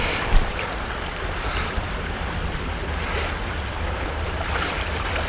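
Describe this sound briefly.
Creek water running and rippling.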